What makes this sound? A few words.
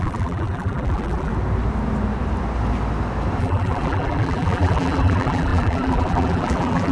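traffic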